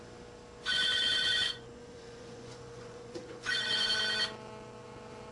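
Telephone ringing: two trilling rings, each under a second, about three seconds apart.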